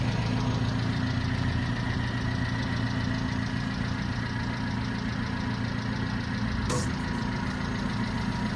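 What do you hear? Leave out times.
Subaru Sambar truck's small engine idling steadily.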